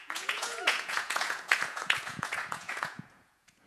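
A few people clapping, a thin scattering of hand claps that dies away after about three seconds.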